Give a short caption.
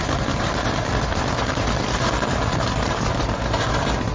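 Ground fountain firework spraying sparks: a steady hiss.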